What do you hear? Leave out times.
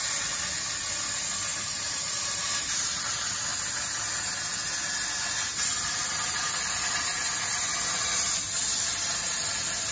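CNC plasma torch cutting 4 mm Corten steel sheet, a steady hiss of the arc and cutting air.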